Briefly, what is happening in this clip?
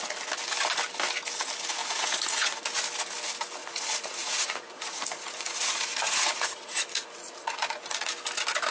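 Unboxing a printer: scissors cut the carton's tape.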